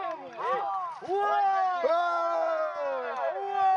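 Raised voices giving long drawn-out calls, each held for about a second with the pitch rising and falling, several overlapping in the first second.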